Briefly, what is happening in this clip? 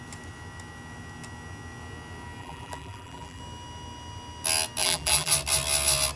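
Chicago Electric electric chainsaw chain sharpener.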